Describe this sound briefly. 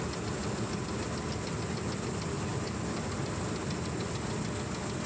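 Combine harvester running steadily while it cuts wheat: an even, unbroken drone of engine and machinery.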